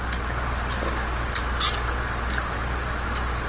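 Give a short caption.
Fork clicking and scraping against a plate while pancit canton noodles are twirled and eaten.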